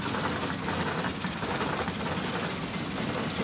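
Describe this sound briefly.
Diesel locomotive and a long train of ballast hopper wagons passing close by: a steady rumble with a quick clickety-clack of wheels over the rail joints.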